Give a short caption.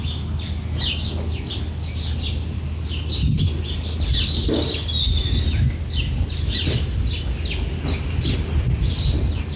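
Small birds chirping outdoors, a dense run of short, high chirps over a faint low background hum.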